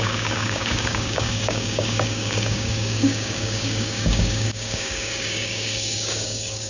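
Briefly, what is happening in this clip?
A fizzy soft drink poured into a glass, its foam fizzing and crackling with many tiny bubble pops.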